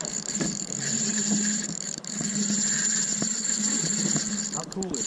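Fishing reel being cranked in, its gears whirring steadily with a few brief pauses, while reeling in a hooked steelhead.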